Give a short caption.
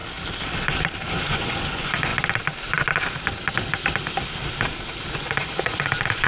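Mountain bike ridden fast downhill on a dirt and gravel trail: a steady rush of tyre noise on the dirt.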